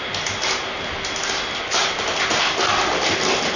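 Foil trading-card pack wrappers crinkling and rustling in the hands, with two louder crackles about one and a half and two and a half seconds in.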